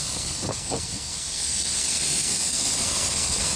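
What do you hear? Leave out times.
Sea waves breaking and washing over a rocky shore lined with concrete tetrapods.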